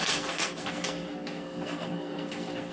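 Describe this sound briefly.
Plastic zip-top bag holding fish and fish-fry breading mix being handled.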